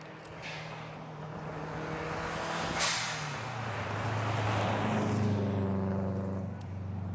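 Rally car at speed on a gravel stage, approaching and passing close by. The engine note drops in pitch about three and a half seconds in, just after a short sharp crack, and the tyre and flung-gravel noise is loudest around four and a half to five and a half seconds in before easing as the car goes away.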